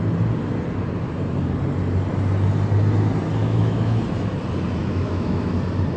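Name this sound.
thunder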